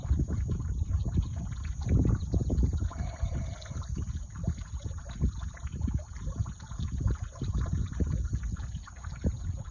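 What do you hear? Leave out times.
Shallow water sloshing and splashing irregularly as two common snapping turtles wrestle, over a gusty low rumble of wind on the microphone. A steady high insect drone runs underneath.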